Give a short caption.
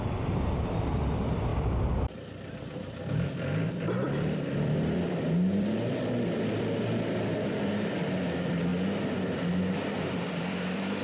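Land Rover Defender 90 off-roader driving hard through mud, its engine under heavy load.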